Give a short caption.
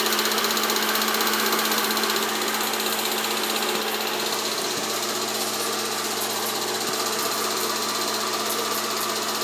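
8mm film projector running: a steady mechanical hum with a strong low tone and many steady overtones.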